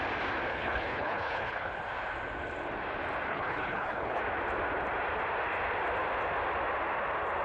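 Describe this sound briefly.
Boeing 747-8F freighter's four GEnx turbofans on its landing roll just after touchdown.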